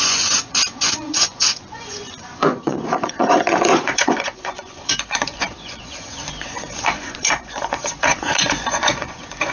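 A short hiss of penetrating oil sprayed from an aerosol can through a straw onto a stuck nut, then a string of sharp metallic clinks and knocks as a wrench is worked on the nut on an old Volkswagen transmission case.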